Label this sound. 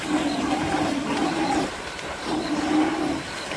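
voice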